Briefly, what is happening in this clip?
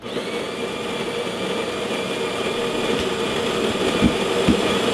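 Miele CM6310/6350 bean-to-cup espresso machine starting a latte macchiato.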